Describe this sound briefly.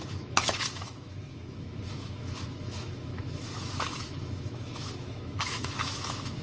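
A metal spoon stirring and folding mayonnaise-dressed coleslaw in a plastic tub: soft scraping with a few sharp clicks of the spoon against the tub.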